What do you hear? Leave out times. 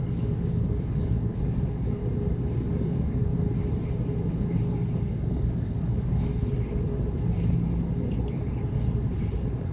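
Steady rumble of an Amtrak Cascades passenger train running along the track, heard from inside the coach: wheels on rails with a constant low hum and a few faint ticks.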